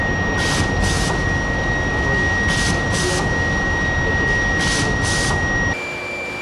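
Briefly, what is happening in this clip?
Manju-making machinery running: a steady whine under a rough rubbing noise.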